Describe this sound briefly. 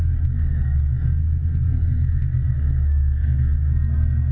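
Motorcycle engine of the rider's own bike running under steady throttle while riding.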